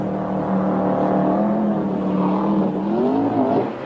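Powerboat engine running at high revs with a steady pitch, then swooping up sharply in pitch about three seconds in, over the rush of churning water.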